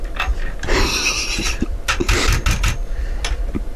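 Clicks and taps of a small plastic part being pushed and worked into the metal body of a die-cast Corvette model kit, in irregular bursts, a tight fit that won't go in easily.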